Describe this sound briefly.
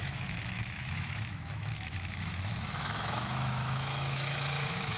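Several demolition derby car engines running and revving hard, their pitch repeatedly rising and falling as they push against each other.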